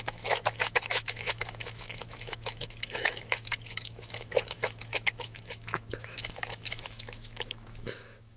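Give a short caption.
Close-miked chewing and wet mouth sounds of someone eating soft raw tuna.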